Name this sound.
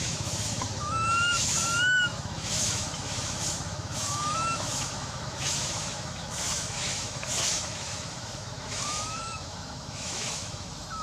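monkey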